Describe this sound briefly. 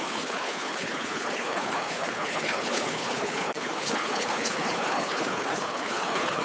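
Steady rushing wind noise on the microphone, with the tyre noise of cars rolling over the crossing.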